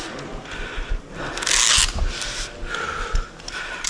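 A person breathing hard close to the microphone, with a short sharp exhale about every two seconds, over low knocks and rustling of gear.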